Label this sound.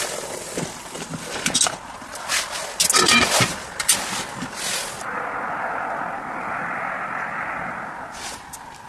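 footsteps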